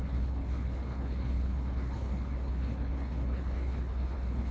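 Tanker's shipboard machinery running steadily during cargo loading: a constant deep drone with a steady hum in it.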